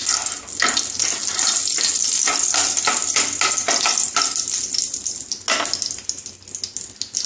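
Ghee melting and sizzling in hot oil in a non-stick wok, with a wooden spatula stirring and scraping the pan in quick strokes. The stirring stops about six seconds in, leaving only the sizzle.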